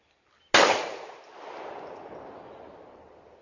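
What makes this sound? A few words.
pistol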